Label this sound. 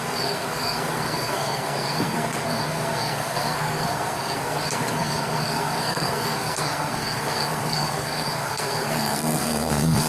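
cricket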